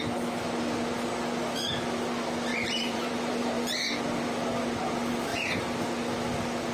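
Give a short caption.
Indian ringneck parakeets giving short, sharp calls, about seven or eight spread irregularly.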